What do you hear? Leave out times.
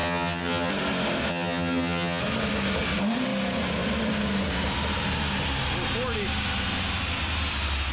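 C6 Corvette V8 on a chassis dyno making two full-throttle pulls.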